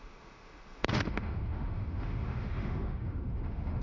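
A sudden loud bang about a second in, with a couple of quick cracks just after it, then a steady heavy rumble.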